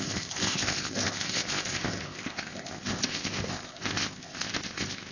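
Very sticky slime being handled and dropped into a cardboard box: a dense, irregular run of small crackling, crinkly clicks.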